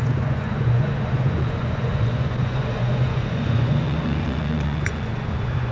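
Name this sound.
engine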